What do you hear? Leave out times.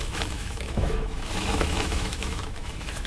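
Gloved hands squeezing and crumbling gym chalk blocks into a tray of loose chalk powder: a continuous soft, dusty crunching, with louder crunches here and there.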